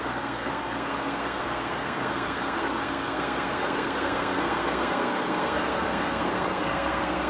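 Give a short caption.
Engine of a Merlo MultiFarmer 40.9CS telehandler running steadily under load as it pulls a four-furrow plough through the soil.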